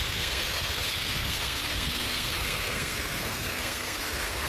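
Vertical water jets of a fountain splashing steadily into their basin: an even rushing hiss of falling water, with faint voices in the background.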